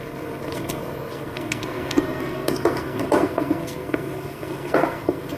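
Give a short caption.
Hands handling insulated control wires and a plastic push-button contact block during wiring.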